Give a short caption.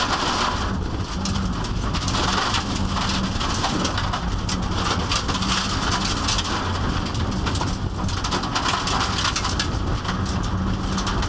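Inside the cabin of a Subaru WRX dirt-trial car at competition pace on gravel: the turbocharged flat-four engine running hard under a steady loud rattle of gravel and stones pelting the underbody and wheel arches. The engine note comes and goes beneath the gravel noise.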